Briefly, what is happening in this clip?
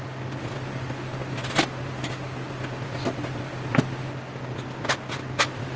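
Scattered light knocks and clicks of cedar boards and tools being handled and set down on a wooden workbench, about eight in all, over a faint steady low hum.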